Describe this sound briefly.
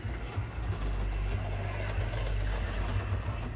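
HO-scale slot cars running on the track, a steady whir of their small electric motors.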